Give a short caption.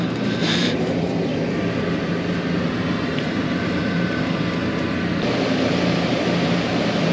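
Steady mechanical drone of an engine or large motor running.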